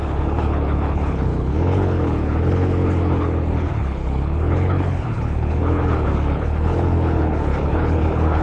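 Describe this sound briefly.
Suzuki GS150SE motorcycle's single-cylinder four-stroke engine pulling uphill on a rough stony track, its note rising and falling with the throttle.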